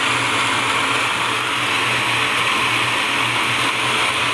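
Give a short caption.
Electric food processor running steadily at full speed, shredding almeirão (chicory) leaves as they are pushed down the feed tube.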